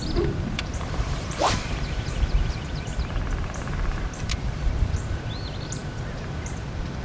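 Small birds chirping again and again over a low rumble, with a few sharp clicks and a short swish about one and a half seconds in.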